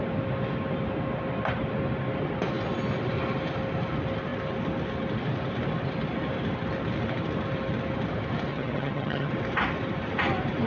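Steady machinery running with a constant hum. There is a sharp metallic click a little under 2 seconds in, and three or four more near the end.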